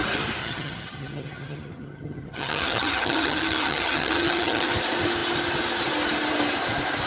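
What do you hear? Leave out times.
Electric jigsaw cutting a willow cricket bat blank.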